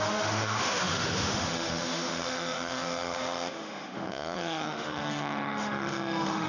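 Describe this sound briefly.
Racing motorcycles revving hard through the gears on a drag run. The engine pitch climbs and drops back at each shift, over a steady low engine hum.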